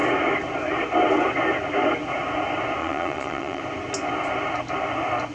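Icom IC-9700 transceiver's speaker playing the AO-91 FM satellite downlink: a thin, narrow-band hiss of noise with faint voices of other stations coming through it.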